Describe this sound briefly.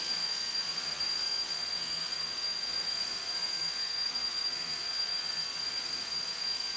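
Steady in-flight cockpit noise of a Cessna 172 in cruise.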